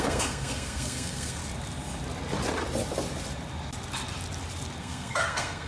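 Kitchen handling sounds: a plastic crate knocked and slid out of a rack, then scattered knocks and clinks of steel tongs, tray and a stainless steel container lid, the sharpest clink near the end. A steady low hum runs underneath.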